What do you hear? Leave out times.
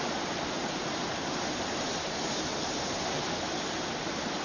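WashTec SoftCare 2 Pro rollover car wash running: a steady rush of water spray with the machinery of its rotating brushes underneath.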